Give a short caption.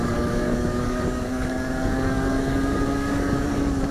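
A Derbi 50cc two-stroke single-cylinder motorcycle engine pulls along under way with a high, buzzing note.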